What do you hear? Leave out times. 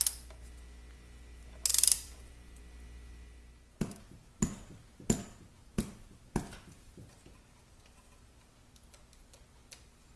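Small metal parts being handled as a carburettor is fitted by hand to a motorcycle engine.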